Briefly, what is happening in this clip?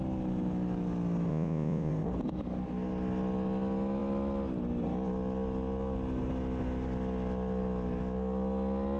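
Aprilia Tuono V4 1100's V4 engine heard onboard while riding, with wind rush underneath.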